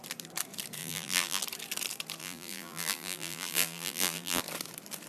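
Foil trading-card pack wrappers (Panini Prizm hockey packs) crinkling and crackling in the hands as they are picked up and handled, an irregular crackle that dies down near the end.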